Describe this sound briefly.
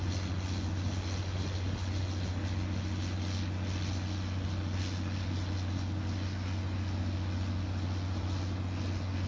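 Bruno Monster forestry wood chipper running steadily under load: a loud, constant low drone with a continuous hiss of wood chips being blown out through the discharge chute.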